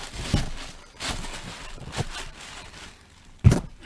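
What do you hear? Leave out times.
Handling noises at a table.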